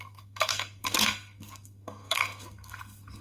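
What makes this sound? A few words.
filter media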